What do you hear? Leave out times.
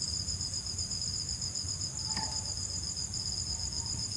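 Crickets chirping in a faint, steady night-time chorus.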